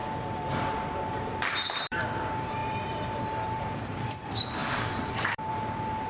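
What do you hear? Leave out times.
Basketball gym ambience: spectators' chatter with a steady hum.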